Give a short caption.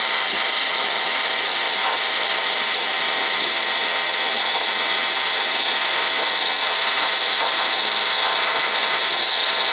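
AC TIG welding arc on aluminum, a steady buzz with hiss laid over a rough hum, held at an even level while the overhead bead is run.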